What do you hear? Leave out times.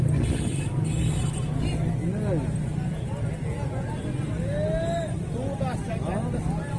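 A horse whinnying, in short calls that rise and fall, amid the chatter of a market crowd over a steady low hum.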